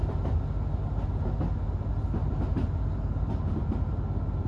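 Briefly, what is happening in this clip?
Class 150 Sprinter diesel multiple unit running at speed, heard from inside the passenger saloon: the steady drone of its underfloor Cummins six-cylinder diesel engine under the rumble of wheels on rail, with occasional knocks as the wheels pass rail joints.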